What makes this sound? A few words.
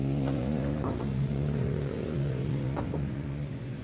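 vehicle engine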